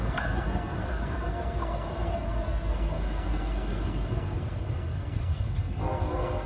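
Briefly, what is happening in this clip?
Diesel locomotives rumbling steadily across a bridge.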